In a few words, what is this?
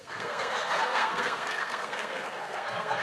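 audience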